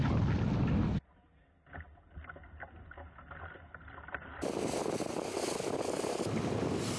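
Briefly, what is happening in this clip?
Wind buffeting the microphone and water rushing and splashing past racing sailing catamarans, changing abruptly at cuts between shots.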